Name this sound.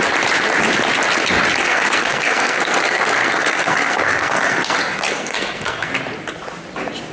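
applause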